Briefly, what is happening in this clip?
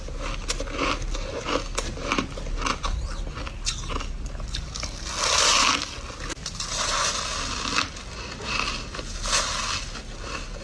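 Crushed ice being bitten and chewed close to the microphone: a dense, continuous run of crisp crunches and crackles, with a few louder bites standing out.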